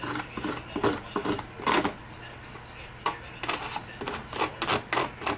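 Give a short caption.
A mixing stick scraping and tapping against a disposable aluminium pie tin as dyed epoxy bedding compound is stirred, in irregular clusters of clicks and scrapes.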